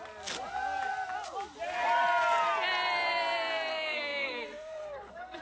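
A crowd cheering and blowing party horns together. Several long held horn tones sound at once, slowly fall in pitch and die away about four and a half seconds in.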